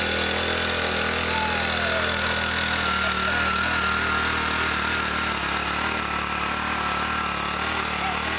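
Small petrol engine of a kids' go-kart idling steadily.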